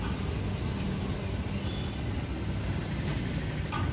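Roadside traffic: a steady low rumble of passing motor vehicles, with a few light clicks near the end.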